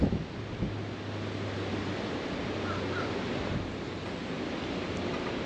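Wind buffeting the microphone over lapping water, with a few knocks of handling noise at the start and a low steady hum through most of it.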